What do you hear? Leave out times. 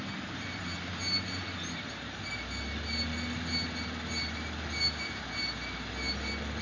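Wheel loader's diesel engine working, revving up and dropping back again and again as it scoops and lifts. A steady high-pitched whine with faint ticking runs over it throughout.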